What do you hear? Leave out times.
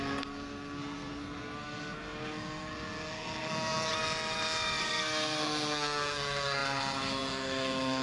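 Lazy Ace radio-control model airplane's small engine and propeller running in flight overhead, one droning note whose pitch slides down and back up as it passes to and fro.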